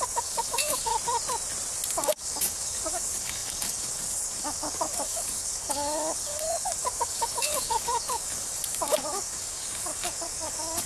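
Domestic hens clucking in runs of short, soft notes, with scattered sharp taps in between.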